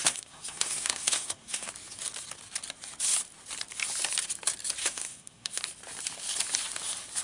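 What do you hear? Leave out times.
Paper rustling and crinkling as the pages and paper pockets of a handmade junk journal are turned and handled. The rustling comes and goes irregularly.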